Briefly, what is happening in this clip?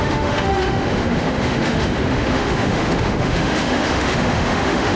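Two Class 37 diesel locomotives working hard under power, their English Electric V12 engines giving a loud, steady thrash as heard from a carriage window behind them, mixed with wheel and rail noise.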